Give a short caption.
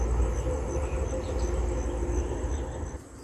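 Crickets trilling in a steady, high-pitched chorus.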